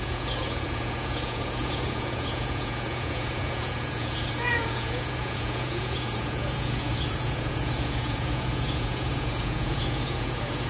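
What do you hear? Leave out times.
Crickets chirping faintly over a steady low hum.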